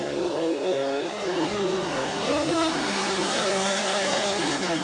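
Chevy small-block V8 in a 4x4 street truck pulling a weighted sled, held at high revs with a slight waver. Near the end the revs drop sharply as the engine is let off at the end of the pull.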